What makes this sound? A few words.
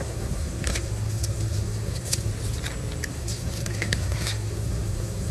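room hum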